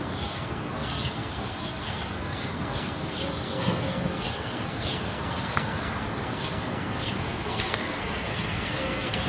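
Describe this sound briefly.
Outdoor city ambience.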